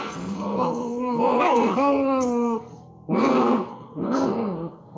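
German Shepherd puppies play-fighting and growling. There is a long run of growls over the first three seconds, then two shorter growls and a brief one at the end.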